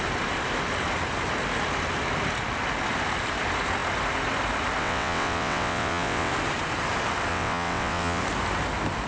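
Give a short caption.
Diesel engine of a crane truck running to drive its hydraulic loader crane during a lift.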